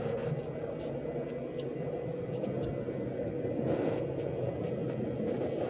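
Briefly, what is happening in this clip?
HO-scale model train running along the track: a steady motor hum and wheel rumble picked up by a camera riding on the train, with a few faint clicks.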